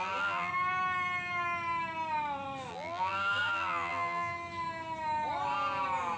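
Two tomcats caterwauling at each other, a threat display challenging to fight: long, wavering yowls that rise and fall in pitch, the two voices overlapping and swelling in waves.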